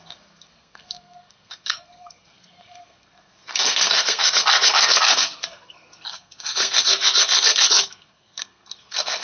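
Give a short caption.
Murrel fish being cleaned on a rough stone surface.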